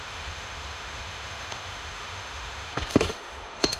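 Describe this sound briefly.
Steady outdoor hiss.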